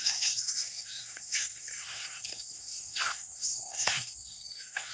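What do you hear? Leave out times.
Insects droning steadily at a high pitch, with short sharp chirps scattered irregularly throughout.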